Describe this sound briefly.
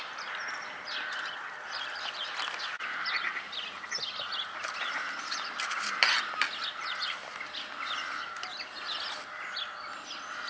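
Small birds chirping and singing, many short calls over a steady outdoor background.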